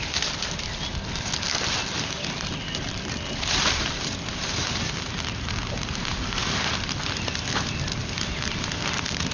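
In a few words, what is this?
fire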